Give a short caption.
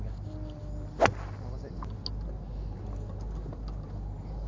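Golf iron striking balls on a driving range.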